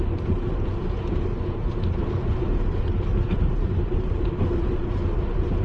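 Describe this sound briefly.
Riding noise from a bicycle-mounted action camera: a steady rumble of wind and tyres on the road, with a constant hum and scattered light ticks.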